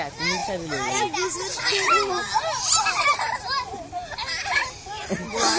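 A group of children shouting and chattering as they play, several high voices overlapping at once.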